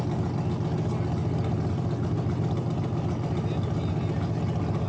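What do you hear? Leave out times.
Harley-Davidson KR flathead V-twin race engine running steadily at idle.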